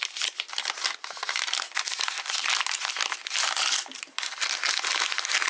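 Small white sealed toy accessory packet crinkling continuously as it is handled and torn open, a dense run of sharp crackles.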